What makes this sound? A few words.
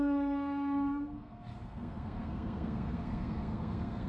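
train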